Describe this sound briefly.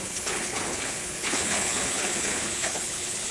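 A car radiator core assembly machine running, with a steady mechanical hum, repeated hisses of compressed air and clicks from its pneumatic cylinders.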